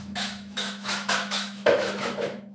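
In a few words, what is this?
plaster float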